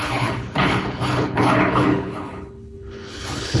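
Brass ceramic-disc tap cartridge being unscrewed by hand from a bath pillar tap, its threads scraping in three twists, then a small click near the end.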